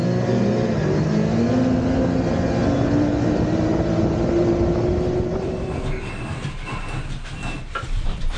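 BRP snowmobile engine running at speed on the trail, its pitch rising steadily as the sled accelerates, then easing off into a rougher, noisier sound about two-thirds of the way through. A few knocks come near the end.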